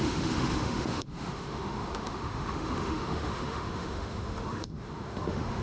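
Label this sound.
ocean surf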